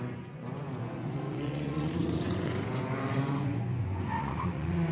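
Engines of a pack of front-wheel-drive enduro race cars running around an oval track, several engine notes overlapping and rising and falling in pitch as cars pass.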